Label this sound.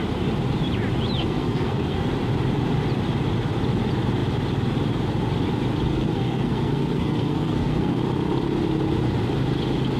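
bird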